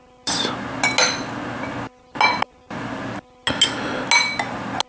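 Spoon and chopsticks clinking against a small porcelain rice bowl while food is served into it: several sharp clinks, each ringing briefly.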